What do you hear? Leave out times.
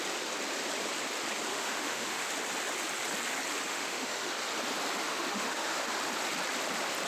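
Shallow, fast-flowing rocky stream rushing and splashing over and between boulders.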